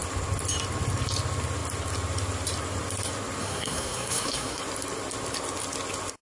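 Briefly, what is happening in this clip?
Oil sizzling and bubbling around rice cakes deep-frying in a pan, with scattered sharp pops and crackles.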